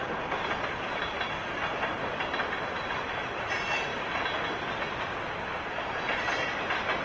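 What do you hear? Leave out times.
Freight cars rolling past on the rails: a steady rolling noise of steel wheels on track, with occasional brief high wheel squeals.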